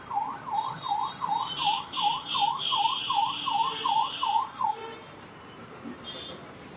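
Emergency vehicle siren sounding a fast up-and-down yelp, about three sweeps a second. It stops about four and a half seconds in, leaving low street background noise.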